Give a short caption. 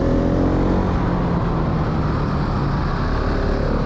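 A motorbike engine running while riding, its pitch rising several times as it is revved up.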